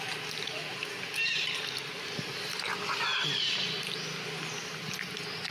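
Short high-pitched animal chirps, twice, about one and a half and two and a half seconds in, with scattered light ticks and a faint steady background hum.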